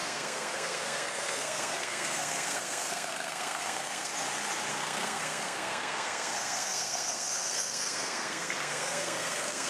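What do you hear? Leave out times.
Go-kart engine running as the kart laps, its pitch rising and falling over and over as it speeds up and slows for the corners.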